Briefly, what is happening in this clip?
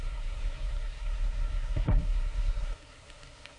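Small forest creek trickling over stones under a low rumble on the microphone.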